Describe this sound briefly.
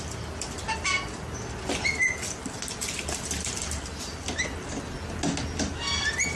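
Rainbow lorikeet bathing in a shallow tub of water: splashing and flapping its wings, with short, high, rising chirps now and then.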